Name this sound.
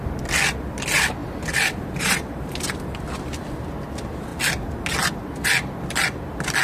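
plastering trowel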